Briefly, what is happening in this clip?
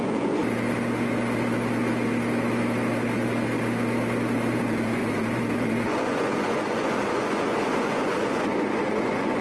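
Steady, loud drone of an airliner's engines in flight, heard from inside the aircraft, with a low steady hum in two stretches and small sudden changes in the noise at several cuts.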